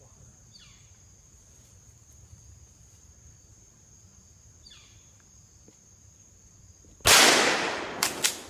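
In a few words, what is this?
shotgun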